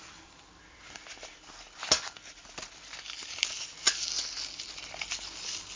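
Rubber-gloved hands handling a glass jar with a metal screw lid, unscrewing and opening it: light crinkling and rubbing, with two sharp clicks about two seconds and four seconds in.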